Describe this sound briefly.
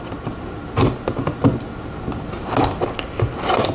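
Cardboard box being opened: a small hand tool breaks the tape seals on the side flap.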